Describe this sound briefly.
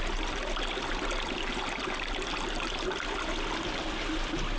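A stream flowing and trickling steadily over rocks.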